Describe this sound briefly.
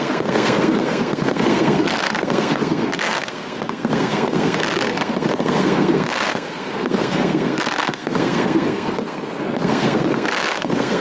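A 100-shot, 1.2-inch consumer fireworks cake firing.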